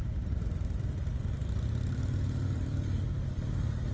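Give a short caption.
Police motorcycle engine running at low speed while the bike weaves through a cone course.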